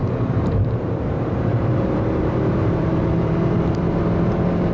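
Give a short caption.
2014 Ford Ka's 1.2-litre four-cylinder petrol engine accelerating hard, heard inside the cabin.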